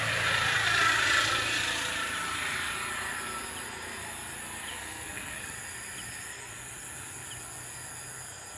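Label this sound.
engine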